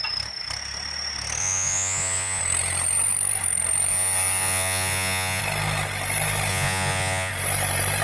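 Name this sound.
tractor engine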